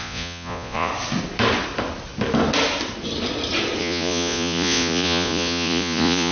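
Two-stroke premix fuel pouring from a red plastic gas can into a dirt bike's plastic fuel tank, a steady gurgling pour from about three seconds in. Before it come a few clicks and knocks as the can's spout is handled and set into the filler.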